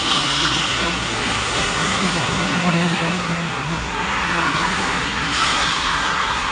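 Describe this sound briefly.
Vehicles passing on the road.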